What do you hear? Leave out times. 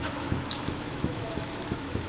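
Hot oil in a kadhai sizzling and crackling as balls of ground urad dal batter are dropped in one by one to deep-fry as pakoras.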